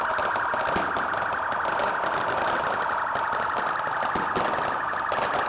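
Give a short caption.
Police car sirens running loud and continuously in a fast warbling yelp.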